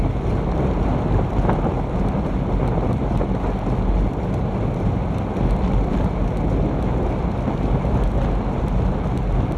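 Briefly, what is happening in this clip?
Wind buffeting the microphone of an action camera mounted on a bicycle riding at speed, a steady low rumbling noise mixed with tyre hiss on a wet road.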